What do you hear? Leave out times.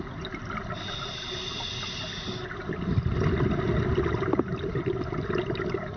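Scuba diver breathing underwater through an open-circuit regulator.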